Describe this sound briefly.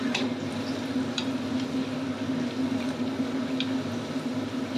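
Napa cabbage, carrot and green beans simmering and sizzling in a little water in a wok, stirred with a wooden spatula that taps and scrapes the pan now and then.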